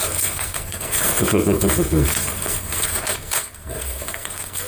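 Paper banknotes rustling and flicking as a handful is sorted and counted by hand: a quick run of small crinkles and snaps, with one sharper snap about three and a half seconds in.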